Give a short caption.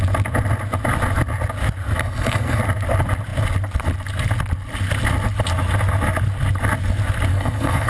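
Steady rush of water and wind against a surfboard-mounted camera's microphone while riding a wave, with a constant low rumble.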